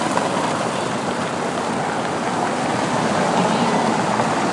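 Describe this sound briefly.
Car in motion: a steady rumble of tyres and engine that swells and fades several times.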